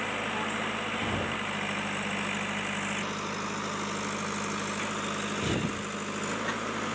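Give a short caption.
JCB backhoe loader's diesel engine running steadily at a low, even pitch as the backhoe digs.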